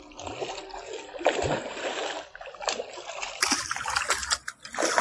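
A big hooked rohu splashing and thrashing at the water's surface while being played on the line, in several irregular bursts that grow loudest near the end.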